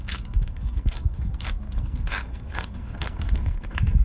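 Baseball card pack being opened and its cards handled: a series of short, irregular crinkles and rustles.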